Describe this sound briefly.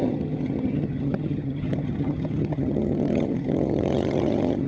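Pit bike engine revving up and down as the bike is ridden hard off-road, its pitch rising and falling with throttle and gear changes.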